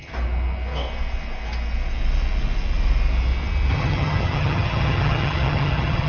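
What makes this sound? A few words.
truck engine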